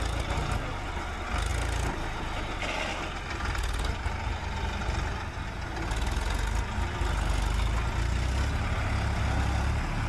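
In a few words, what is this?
tractor engine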